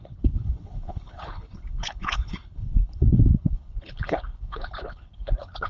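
Shallow sea water sloshing and splashing in irregular bursts around someone wading, with a heavier slosh about three seconds in.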